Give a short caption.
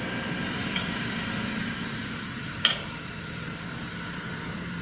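Fendt 828 Vario tractor's six-cylinder diesel running steadily under load while pulling a Horsch Terrano 5 FX cultivator through the soil.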